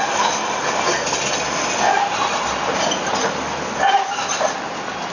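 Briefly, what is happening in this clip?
Manchester Metrolink trams running on street track: steady wheel-on-rail noise with scattered sharp clicks, over city street noise.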